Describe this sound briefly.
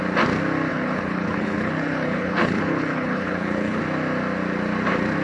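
Pressure washer's small engine running steadily at constant speed.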